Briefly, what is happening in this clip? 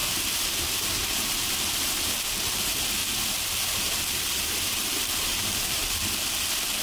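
Heavy rain falling on a car driving on a highway: a steady hiss of rain over the low, even rumble of tyres on the wet road and the engine.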